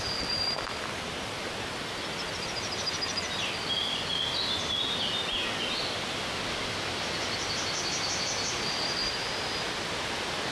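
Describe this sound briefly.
Outdoor ambience.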